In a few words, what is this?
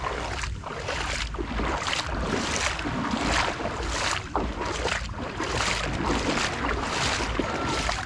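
water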